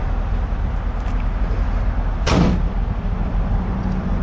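A single sharp thump about halfway through, over a steady low rumble.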